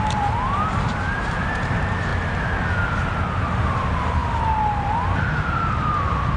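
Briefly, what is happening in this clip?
An emergency vehicle's siren wailing.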